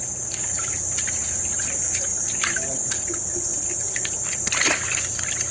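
Steady high-pitched shrilling of insects in the shoreline trees, with small water splashes and clicks at the rocky water's edge and one brief louder splash about five seconds in.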